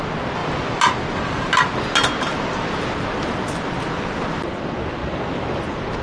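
A metal ladle knocks three times against a metal cooking pot in quick succession, the last knock leaving a short metallic ring, over a steady background hiss.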